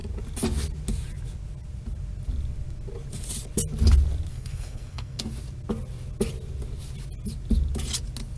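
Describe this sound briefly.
Light handling sounds: lining fabric rustling as it is turned over, and a clear plastic ruler and marking pen knocking and scraping on a cutting mat in scattered short clicks.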